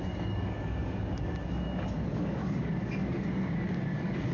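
A 500 Series Shinkansen running at speed, heard from inside the car: a steady, loud rumble of running noise with a faint high whine over it.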